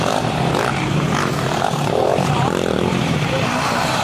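Racing quad (ATV) engines revving up and down as several quads ride past on a dirt track, their pitch rising and falling with each change of throttle.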